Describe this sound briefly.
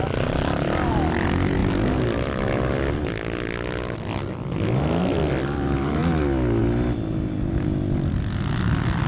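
Honda CRF230 four-stroke single-cylinder dirt bike engine, heard from on the bike, revving up and falling back again and again as the throttle is opened and closed through corners and straights, with wind rushing over the microphone.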